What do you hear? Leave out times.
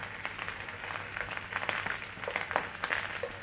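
Cumberland sausages frying in oil in a nonstick pan, a steady sizzle full of irregular sharp crackles and spits: the water has boiled off and the sausages are browning in the fat.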